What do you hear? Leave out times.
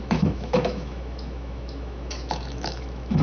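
Kitchen handling noises: a plastic bag of strawberries crinkling and rustling, mixed with scattered clicks and clinks of dishes and utensils.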